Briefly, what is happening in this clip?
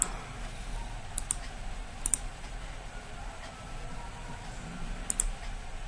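Computer mouse button clicks.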